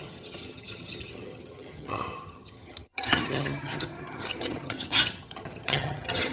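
Milk pouring in a steady stream into a steel pot of soaked sago. After a cut about two and a half seconds in, a steel spoon stirs the mixture, clinking and scraping against the pot.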